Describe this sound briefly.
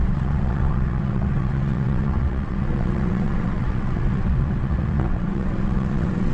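Loud exhaust of a Dodge Charger 392's 6.4-litre HEMI V8, heard from inside the cabin while cruising: a steady low drone over road rumble.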